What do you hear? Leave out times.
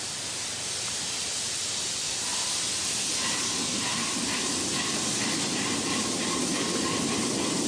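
Ride-on scale live steam locomotive under way, its steam hiss and exhaust growing steadily louder.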